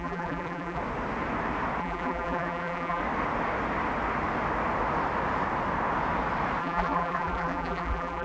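Electric locomotive approaching slowly at a distance: a steady rushing noise that swells a little midway.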